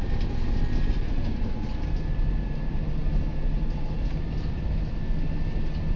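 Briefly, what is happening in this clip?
Volvo B9TL double-decker bus's six-cylinder diesel engine and driveline running under way, heard from inside the upper deck: a loud, steady low drone over road rumble, with a whine that slowly rises and falls in pitch as the bus changes speed.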